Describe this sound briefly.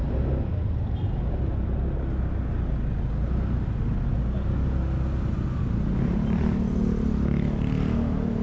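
Motorcycle engine running steadily while riding on a city street, with road traffic around it.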